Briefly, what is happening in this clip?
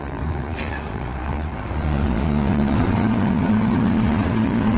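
Autocar WX rear-loader garbage truck's diesel engine idling, with a single sharp knock.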